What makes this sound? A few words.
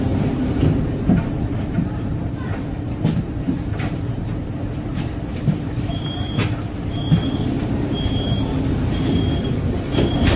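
tram doors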